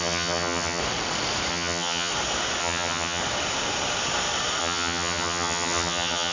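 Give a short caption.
Belt grinder with a coarse-grit belt grinding the steel striking surface of a farrier's punch, a steady hiss, dressing down a cracked edge into a rounded radius.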